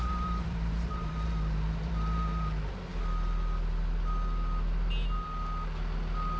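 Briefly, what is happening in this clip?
Dump truck backing up.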